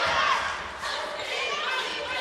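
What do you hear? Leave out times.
Court sound of a basketball game in play: a basketball bouncing on the hardwood floor, with short squeaks of shoes and players' voices calling out.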